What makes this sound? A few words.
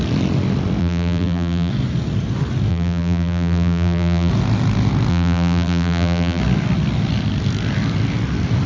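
dirt bike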